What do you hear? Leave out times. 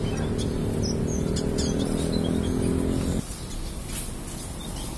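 Small finches (munias) chirping, many short high calls scattered throughout.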